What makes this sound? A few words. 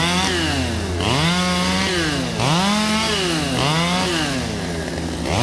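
chainsaw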